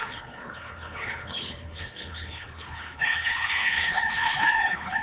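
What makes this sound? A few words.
chicken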